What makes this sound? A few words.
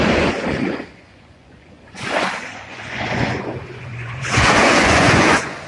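ocean waves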